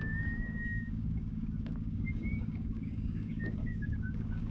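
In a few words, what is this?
boat engine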